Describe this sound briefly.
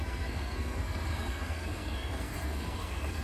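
Mixed freight train cars rolling past at speed: a steady, loud rumble of steel wheels on rail.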